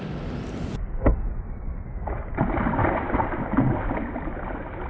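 Water sloshing around a fishing kayak over a low steady rumble, with a single sharp knock about a second in.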